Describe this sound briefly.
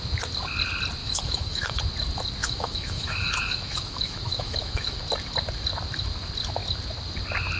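Night insects trilling steadily in a high, fast-pulsing buzz.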